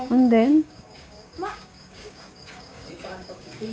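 A short voiced call in the first second, then quieter moments. Under it all runs a thin, high, steady chirping, pulsing about four times a second.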